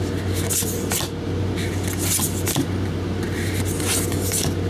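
Thick game cards being slid and flipped by hand one after another: a string of brief papery snaps and swishes at irregular spacing, over a faint steady hum.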